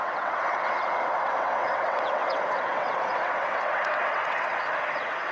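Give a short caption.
Jet noise of an approaching Boeing 777 on final approach with gear down.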